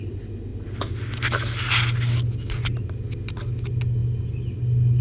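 Steady low purring from the young wild cats wrestling, with a burst of fur-and-clothing rustling and scuffling about a second in and a few sharp clicks of paws and claws after it.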